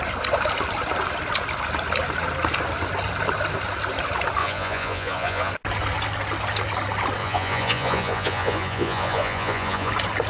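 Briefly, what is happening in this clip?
Shallow stream running over rocks: a steady babble of water with scattered faint clicks.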